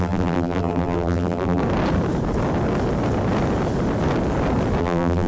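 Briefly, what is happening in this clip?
Loud, steady wind rumble buffeting the microphone, drowning out other sound.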